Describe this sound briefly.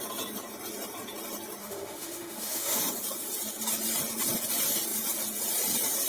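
Kitchen handling noise: a thin plastic bag crinkling and rustling as it is handled, with light clatter of bowls.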